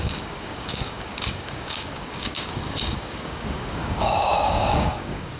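Jakar Trio handheld pencil sharpener's blade shaving the wood of a coloured pencil as it is twisted by hand: a series of short scraping crunches, then a longer rasp about four seconds in.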